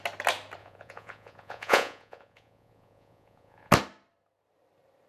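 Plastic clicks and rattles from a toy Nerf blaster being handled, with a louder clack about one and a half seconds in and one sharp snap about three and a half seconds in.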